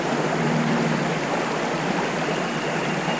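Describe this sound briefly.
Steady, faint hiss of creek water flowing.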